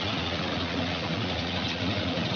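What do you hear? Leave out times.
Kartar 4000 Crop Cruiser combine harvester running steadily while harvesting wheat: engine and threshing machinery drone.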